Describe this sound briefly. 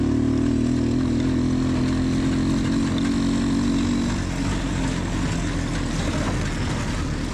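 Motorcycle engine running under way.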